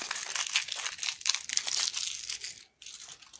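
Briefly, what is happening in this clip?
Crinkly plastic candy wrapper being twisted and peeled off a small lollipop by hand.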